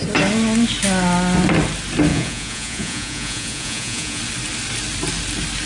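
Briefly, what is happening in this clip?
Diced bell peppers, onion and tomato sizzling in oil in a frying pan.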